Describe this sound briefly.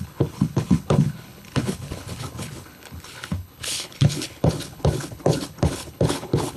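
An eraser rubbing back and forth over drawing paper in quick, brisk strokes, erasing the pencil underdrawing from an inked drawing.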